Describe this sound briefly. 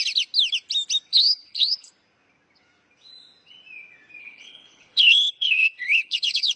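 Oriental magpie-robin singing in full voice.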